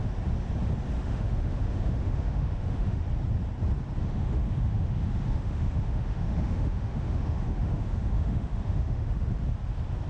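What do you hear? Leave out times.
Steady low rumble of wind buffeting the microphone of a camera mounted on a moving car, mixed with the car's road noise at a steady cruising speed.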